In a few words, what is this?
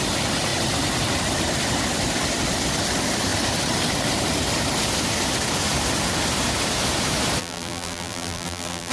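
waterfall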